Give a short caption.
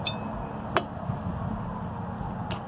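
Handling noise from a chainsaw body and small hand tools while a muffler screw is started with needle-nose pliers.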